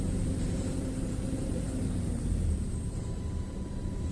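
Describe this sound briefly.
LiAZ-4292.60 city bus heard from inside while it drives: a steady engine and road drone whose pitch climbs and drops several times as the bus speeds up and slows, with faint high whines coming and going.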